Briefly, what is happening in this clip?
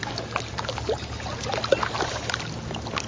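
Small waves lapping and sloshing, with scattered light clicks.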